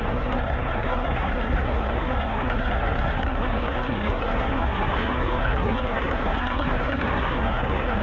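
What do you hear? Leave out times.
1942 Fordson Model N's 4.4-litre four-cylinder petrol/TVO engine running steadily, heard up close.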